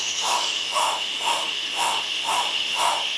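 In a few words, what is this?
model locomotive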